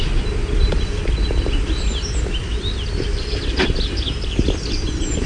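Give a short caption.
Small birds chirping and singing, many short high calls overlapping, over a low steady rumble, with a few sharp clicks scattered through.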